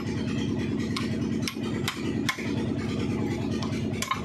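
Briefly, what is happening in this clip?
Sharp metal-on-metal hammer strikes, about a dozen at an uneven pace, driving a bearing onto the counter shaft of a Mahindra 475 DI tractor gearbox. A steady low engine drone runs underneath.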